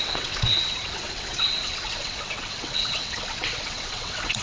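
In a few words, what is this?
bird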